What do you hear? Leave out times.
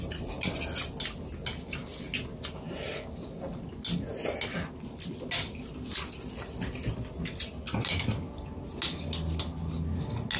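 Chopsticks and a ceramic soup spoon clinking and tapping against a ceramic bowl of noodle soup as the noodles are stirred and lifted, giving scattered sharp clicks at an irregular pace.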